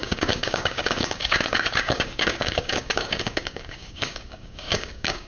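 A deck of cards being shuffled by hand: a rapid run of papery card clicks that thins out to a few separate snaps near the end.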